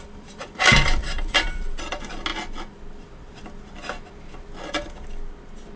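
Rubbing and scattered clicks as the casing of a Vantec NexStar DX external drive enclosure is handled and slid to open it, with one sharp knock about half a second in.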